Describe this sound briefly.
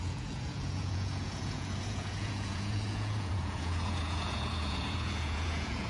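A motor vehicle passing by.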